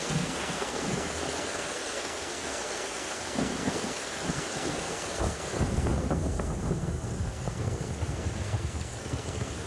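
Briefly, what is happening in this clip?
Heavy rain pouring steadily during a thunderstorm.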